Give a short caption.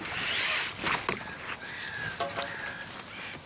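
Water splashing as a hooked goldfish is drawn across the surface and into a landing net, with a few sharp clicks from the tackle.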